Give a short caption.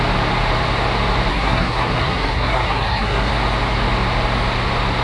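Steady mechanical hum with an even hiss, unchanging throughout, with no distinct knocks or scrapes standing out.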